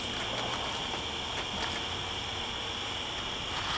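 Steady night-time insect chorus, crickets chirping in a fast, even pulse over a low background hum.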